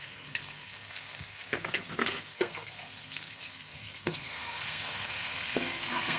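Hot oil sizzling in a steel pot as cumin seeds, whole dried red chillies and freshly added garlic paste fry, a tempering step. Scattered crackles and taps sound over the hiss, which grows louder and steadier about four seconds in as a spoon stirs the garlic into the oil.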